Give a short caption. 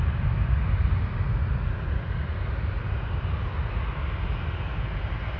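Boeing 737 jet engines: a deep, steady roar that slowly fades, with a fainter higher engine whine in the later part.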